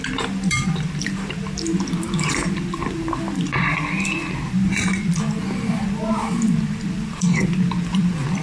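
A man eating bean soup with a metal spoon from a glass bowl: quiet chewing, broken by a few sharp clinks of the spoon against the bowl.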